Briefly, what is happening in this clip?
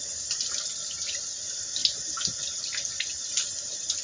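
Tap water running steadily from a bathroom faucet into the sink, with small irregular splashes and drips.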